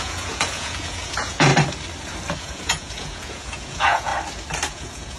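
Pork rinds and vegetables frying in a pan, the sizzle dying down as the dish is done and taken off the heat. A spatula clatters against the pan a few times, loudest about a second in.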